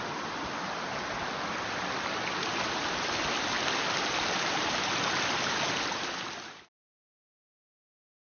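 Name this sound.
footsteps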